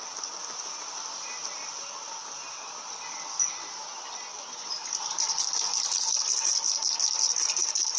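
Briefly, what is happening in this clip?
Electrolux Turbo Economia 12 kg (LTE 12) top-loading washer in its spray-rinse spin: the drum spins while jets of water spray onto the load to flush out the soap.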